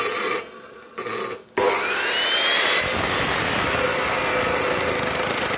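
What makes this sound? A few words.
cut-off saw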